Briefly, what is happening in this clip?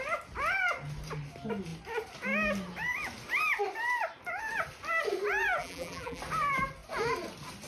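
Four-day-old German shorthaired pointer puppy crying.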